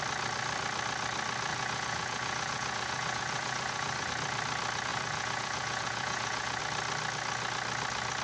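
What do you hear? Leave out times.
Kia Sorento's 2.2-litre CRDi four-cylinder common-rail turbodiesel idling steadily, heard from the open engine bay.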